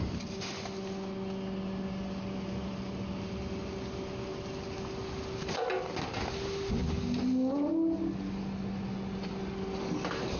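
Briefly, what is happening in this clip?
Rear-loading garbage truck's hydraulic compactor running a packing cycle: a steady hum from the engine-driven hydraulic system.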